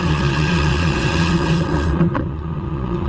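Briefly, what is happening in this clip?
Steady in-flight drone of a KC-135 Stratotanker, heard inside the boom operator's pod: engine and airflow noise with a low hum.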